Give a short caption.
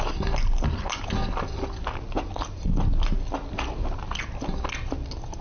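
Close-miked chewing of spicy mutton boti (goat intestine) and khichdi: wet mouth sounds with many short clicks and smacks.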